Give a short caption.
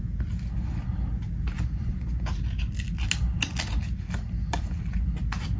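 1993 Skybox Return of Superman trading cards being handled and flipped through by hand: scattered soft clicks and rustles of card against card, over a low steady hum.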